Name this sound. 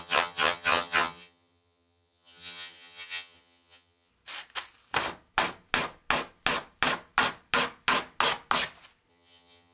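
sanding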